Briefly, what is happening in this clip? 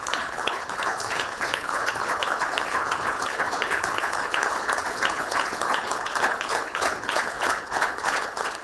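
Sustained applause from a hall full of people clapping.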